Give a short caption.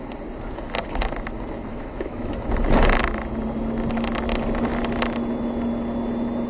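Car driving slowly on a narrow paved road, heard from an in-car dashboard camera: steady engine and tyre rumble with scattered clicks and knocks from bumps.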